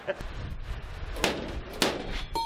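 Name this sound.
hammer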